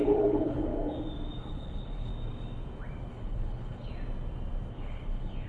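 Howler monkeys roaring, a low, rough call that fades out about a second in. Then come bird calls: one long thin whistle and several short whistles falling in pitch.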